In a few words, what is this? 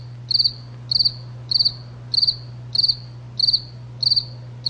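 cricket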